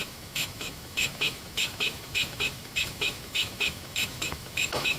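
Lathe-mounted cutter scraping tooth slots into a plastic wheel in repeated short cutting strokes: a quick run of faint, scratchy scrapes, about three or four a second.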